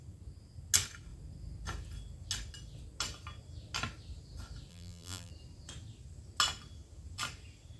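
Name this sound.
hoe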